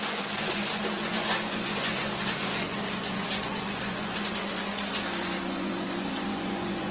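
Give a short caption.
Sanitaire upright vacuum cleaner running steadily: a constant motor hum with a thin high whine.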